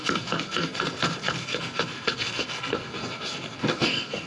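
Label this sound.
knife cutting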